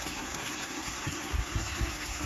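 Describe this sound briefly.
A steady rushing of flowing water, like a small stream, with irregular low thumps.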